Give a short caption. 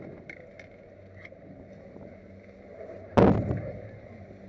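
Chairlift running into its station.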